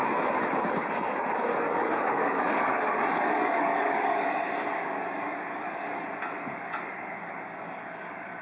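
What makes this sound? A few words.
train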